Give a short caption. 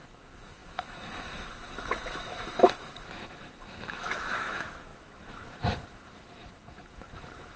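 Knocks and scuffs of someone clambering over riprap boulders.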